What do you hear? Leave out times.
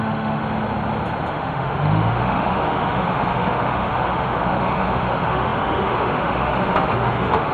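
A motor vehicle's engine running steadily.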